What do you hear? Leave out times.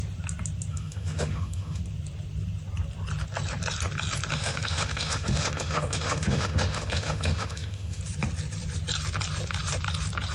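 A baby goat pulling at, tearing and chewing fresh grass in a wooden crate: a dense, faint run of rustling, tearing and crunching.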